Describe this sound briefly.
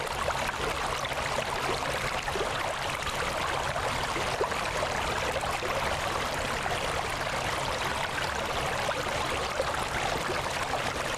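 A steady, even rushing noise that never changes or breaks, with no distinct events in it.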